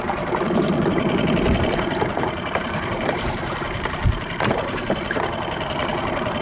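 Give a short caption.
Water sloshing against a fishing kayak's hull under a steady, fast mechanical whirr, with a few sharp knocks and clicks of fishing gear being handled on the deck.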